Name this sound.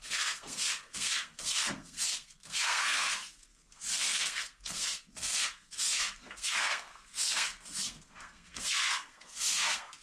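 broom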